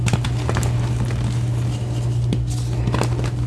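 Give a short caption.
Hands crushing and squeezing blocks of reformed gym chalk into loose powder, with dense crumbly crunching and crackling.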